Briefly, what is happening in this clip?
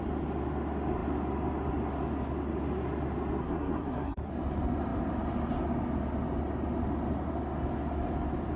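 Steady drone of an inland motor cargo ship's diesel engine running as the ship passes.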